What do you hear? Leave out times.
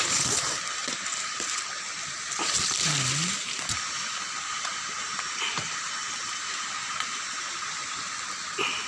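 Pot of food boiling over a wood campfire, with fire crackle and scattered clicks and knocks from the fire and the pot.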